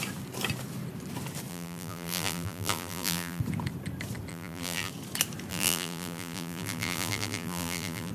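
Dry leaves and twigs crackling and rustling as they are scraped and raked together with a long-handled tool, in irregular strokes with sharp scrapes and knocks.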